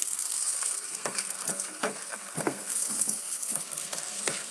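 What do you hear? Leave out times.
Tap water running into a stainless steel sink.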